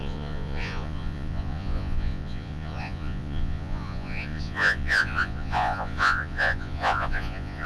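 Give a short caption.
Car engine and road noise heard from inside the cabin while driving.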